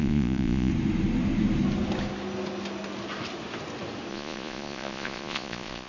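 Boeing 777-300ER cabin noise while taxiing, a loud low rumble that cuts off about one and a half seconds in. It gives way to quieter cabin ambience: a steady hum with scattered clicks and knocks from passengers moving about.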